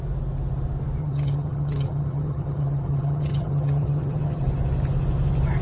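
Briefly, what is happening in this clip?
Diesel locomotive leading a coal train, approaching from a distance: a steady low engine drone that grows gradually louder.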